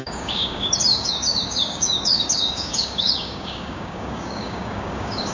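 A bird calling: a quick run of short, high chirps, each falling in pitch, about three a second for some three seconds, starting again near the end.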